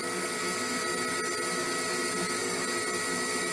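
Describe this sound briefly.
ASNU fuel-injector testing and cleaning machine running a test.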